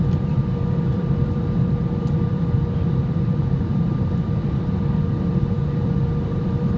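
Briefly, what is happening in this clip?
Steady jet airliner cabin noise from a window seat over the wing of an Air India Boeing: engines and rushing air during the descent to land.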